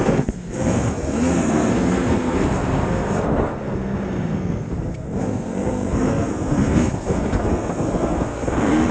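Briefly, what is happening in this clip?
Motocross bike engine under race throttle, revving up and falling back again and again as the rider accelerates and shuts off, heard from a helmet camera with heavy wind rushing over the microphone.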